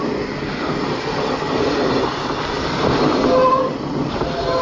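Mountain bike disc brakes squealing as they are dragged on a dirt descent, a droning squeal in a few steady pitches that comes and goes, strongest a little past halfway and again near the end, over the steady rattle of the tyres on the trail.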